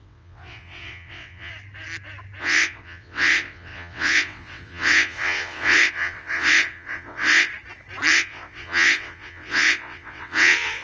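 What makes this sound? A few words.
duck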